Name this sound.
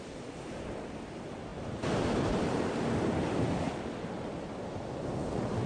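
water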